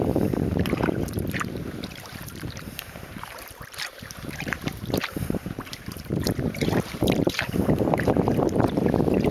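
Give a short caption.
Wind buffeting the microphone as a kayak is paddled.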